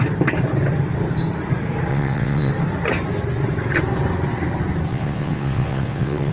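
Steady low rumble of street traffic. Over it come a few sharp metallic clicks and knocks from a hand-lever citrus press and a steel bowl as sweet limes are juiced, the loudest about three seconds in.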